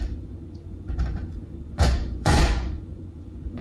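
Whole cucumbers being set down onto a pile on a kitchen scale: two sharp knocks about half a second apart, two seconds in, with a few faint knocks before them.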